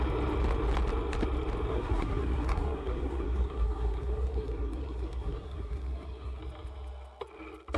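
Wind buffeting the microphone and rolling noise of a bicycle ride, a steady low rumble that dies away near the end as the bike slows, with a couple of sharp clicks just before it quiets.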